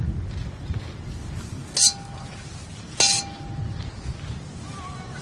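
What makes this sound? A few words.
tongs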